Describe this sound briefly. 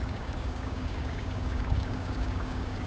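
Steady outdoor background noise: an even rushing hiss over a low rumble, with a few faint short chirps.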